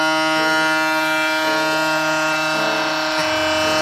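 Andis Profoil Lithium titanium foil shaver running with its foil head removed, the bare cutters oscillating with a steady, even electric buzz.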